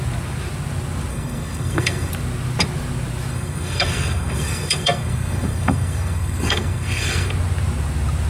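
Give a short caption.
A steel C-clamp screw being turned by hand against a brake caliper to push the pistons back in on a seized front brake, giving scattered metallic clicks and knocks. A steady low hum runs underneath.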